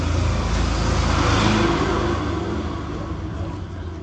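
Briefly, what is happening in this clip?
A motor vehicle passing by.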